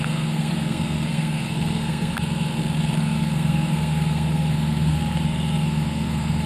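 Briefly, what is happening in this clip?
Pipistrel Sinus motorglider's engine and propeller running at a steady drone in flight, heard from inside the cockpit.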